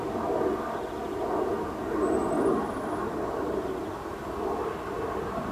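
Buckfast honeybees buzzing around the hive entrance: a dense droning hum that swells and fades every second or two as bees fly close by.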